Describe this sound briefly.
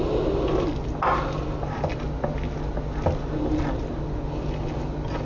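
A spoon stirring shredded chicken and cheese together in a glass bowl: soft scraping and shuffling, with a few sharp clinks of the spoon against the glass.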